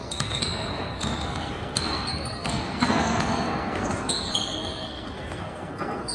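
Basketball game play: many short, high-pitched sneaker squeaks on the court floor and the ball bouncing, with voices in the background.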